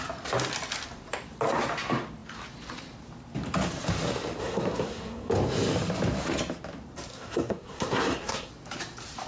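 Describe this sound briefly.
Cardboard packaging and hard plastic vacuum accessories being handled while unpacked: irregular rustles, scrapes and light knocks.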